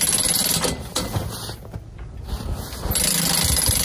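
Hand-crank winch on a bale unroller being cranked in two spells of rapid clicking, with a pause between, as it winches a round bale up off the ground.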